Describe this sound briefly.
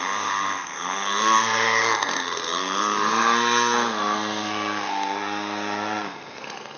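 Engine of a flying radio-controlled model airplane, its pitch repeatedly rising and falling as it manoeuvres and passes.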